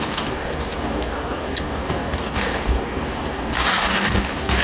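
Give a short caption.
Pepper plant leaves rustling and crinkling as hands work through the foliage.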